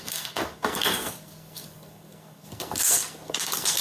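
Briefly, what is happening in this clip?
Hard plastic toy cracking and snapping under Cofra steel-toe work boots stomping on it, broken pieces clattering on a tile floor.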